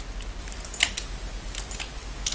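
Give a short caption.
Scattered clicks of a computer keyboard and mouse, a few at a time with pauses between, over a low steady hum.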